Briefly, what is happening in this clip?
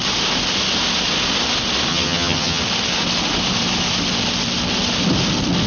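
Heavy rain hitting the windshield and roof of a car driving at highway speed in a severe thunderstorm, with road and wind noise underneath.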